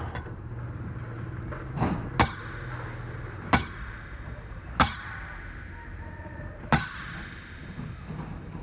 Sound effects > Objects / House appliances
Dây Chì Gõ Ống Thép Hình Chữ Nhật Dài 1 - Wire Hit Steel Pipe
Wire hit long metal pipe. Use iPhone 7 Plus smart phone 2025.12.30 16:59